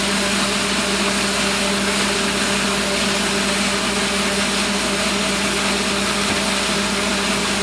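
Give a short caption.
Excavator's diesel engine idling steadily, a constant low hum over an even mechanical noise.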